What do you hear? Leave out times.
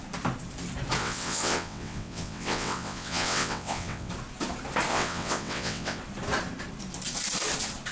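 Hockey trading cards and their packs being handled at a counter: irregular rustling, crinkling and light clicks as packs are opened and cards are flipped through and sorted.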